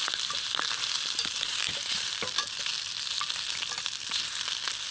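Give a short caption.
Food sizzling in a frying pan on a gas camping burner, a steady frying hiss.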